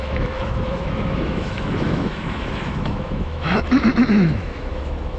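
Wind buffeting the microphone and tyre rumble of a bicycle rolling along an asphalt cycle path, with a steady hum underneath. About three and a half seconds in, a brief, louder burst of several quick rising-and-falling sounds cuts through.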